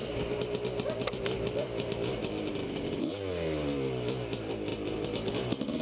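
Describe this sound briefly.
Suzuki RM250 dirt bike's single-cylinder two-stroke engine under way, revving up and dropping back over and over as the throttle is worked. Its pitch sweeps up and down many times throughout.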